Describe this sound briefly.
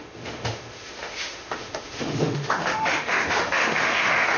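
Audience clapping: a few scattered claps.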